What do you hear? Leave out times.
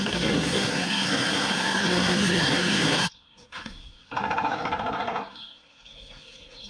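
Handheld power drill running in bursts.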